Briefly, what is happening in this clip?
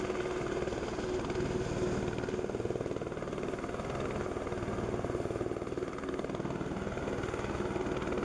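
Helibras AS350 Esquilo single-turbine helicopter hovering overhead on a long line, its turbine and rotor running in a steady drone with a constant tone and fast rotor pulsing.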